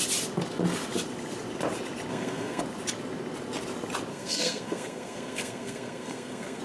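A few light taps and soft scrapes as a plastic bench scraper is picked up and pressed down through a mass of bread dough onto the countertop, with a short hiss about four and a half seconds in.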